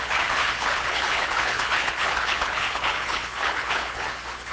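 Audience applauding: many hands clapping in a steady dense patter that eases off a little near the end.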